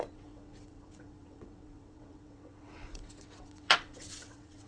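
A few small clicks and taps from metal tweezers and craft materials being handled on a work board, the sharpest about four seconds in, over a faint steady hum.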